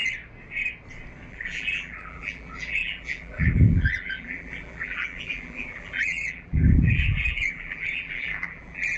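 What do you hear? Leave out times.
Many small birds in a coop chirping and peeping in short, quick calls.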